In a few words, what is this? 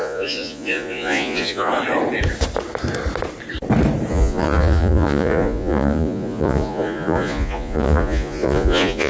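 footsteps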